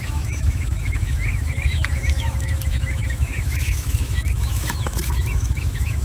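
Low, steady wind rumble on the microphone with many small birds chirping in the background. A few soft clicks and squelches come from hands digging in wet mud, about three and a half to four and a half seconds in.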